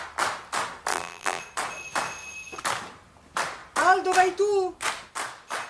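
Film soundtrack: a steady rhythmic beat of claps or hand percussion, about three strokes a second, with a high ringing for over a second near the middle and a voice briefly near the end.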